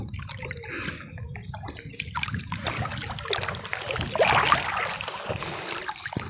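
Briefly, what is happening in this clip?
Water trickling and dripping off a fishing net as it is hauled in hand over hand from a lake, with small splashes.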